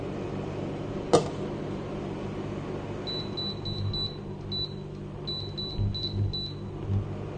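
A glass pot lid is set on a stainless steel pot with one sharp clink. From about two and a half seconds in, a touch-control cooktop gives about a dozen short, high beeps as its buttons are pressed to turn the heat down under the boiling rice. A steady low hum runs underneath.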